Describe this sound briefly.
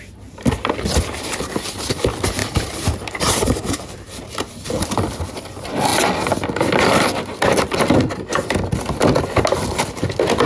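Cardboard box flaps being pulled open and handled, with the crinkle of the plastic packaging inside.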